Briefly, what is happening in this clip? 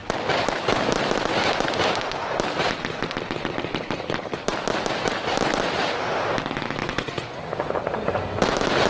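A fireworks barrage firing.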